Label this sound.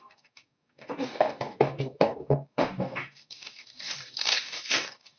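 card packs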